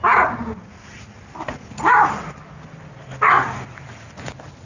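A dog barking: three loud barks about a second and a half apart.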